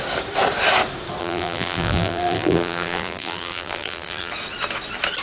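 A cardboard box of breadcrumbs and its paper inner bag being handled and torn open: papery rustling at first, then a run of sharp crackles and clicks in the second half.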